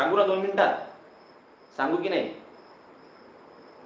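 A man's voice speaks briefly at the start and again for a moment about two seconds in. In the pauses a faint, steady, high-pitched tone carries on under the room.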